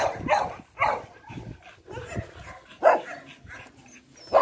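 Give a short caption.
A dog barking in quick runs of several barks, again and again, with short pauses between the runs.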